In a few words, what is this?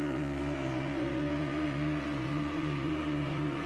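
outboard motor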